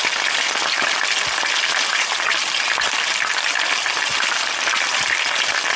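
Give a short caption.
Food frying in hot oil in a wok, a loud sizzle full of crackling pops.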